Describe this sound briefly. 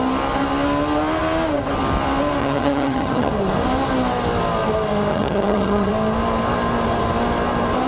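Racing prototype's engine heard from a camera mounted on the car, revving hard and dropping back again and again as it accelerates, brakes and shifts between cones and chicanes.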